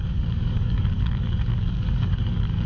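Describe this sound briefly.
Ultralight aircraft's engine and propeller running steadily in flight, heard inside the cockpit with rushing airflow.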